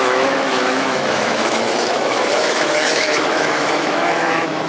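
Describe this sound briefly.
Several four-cylinder bomber race cars' engines running on a dirt oval, many overlapping engine notes rising and falling as the cars accelerate and lift through the turns.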